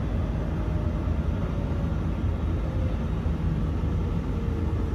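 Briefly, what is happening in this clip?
Steady low rumble of a Dubai Tram car running, heard from inside.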